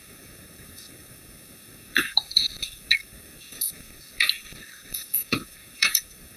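Computer keyboard typing: a handful of quiet, sharp keystroke clicks in small irregular clusters, starting about one and a half seconds in.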